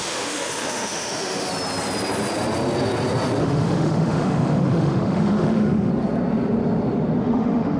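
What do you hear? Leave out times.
Gulfstream G150 business jet taking off, its twin Honeywell TFE731 turbofans at takeoff power, growing louder as it lifts off and passes overhead.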